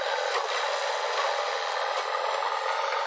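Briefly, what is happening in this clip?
JCB 3DX backhoe loader working: its diesel engine running, growing louder and quieter as the load changes, with the rattle and scrape of the loader bucket and its linkage.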